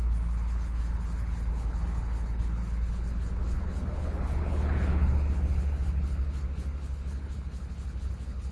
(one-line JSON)
{"title": "Jianxing Rd., Taitung City - Cicadas sound", "date": "2014-09-04 17:48:00", "description": "Cicadas sound, Traffic Sound", "latitude": "22.70", "longitude": "121.04", "altitude": "52", "timezone": "Asia/Taipei"}